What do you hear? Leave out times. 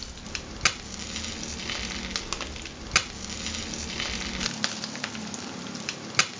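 Steady hiss with irregular sharp crackles and pops, a sizzling sound.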